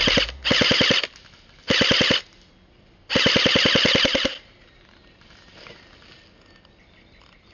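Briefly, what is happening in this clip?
G&G CM16 Raider DST airsoft electric rifle firing on full auto: five short bursts of rapid, evenly spaced shots in quick succession.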